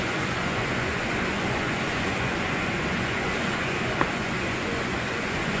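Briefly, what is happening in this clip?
Steady, even background hiss.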